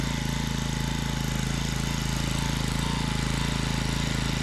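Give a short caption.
Yanmar MTe30 mini tiller's small engine running steadily under load, its rotary tines churning through dry, stony soil.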